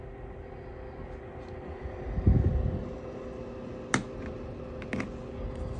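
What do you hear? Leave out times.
Lasko ceramic tower space heater running, its fan giving a steady hum.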